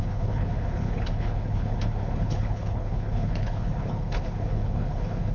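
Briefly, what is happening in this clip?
Semi truck's diesel engine running steadily at low speed, heard from inside the cab as a constant low drone, with a few sharp clicks over it.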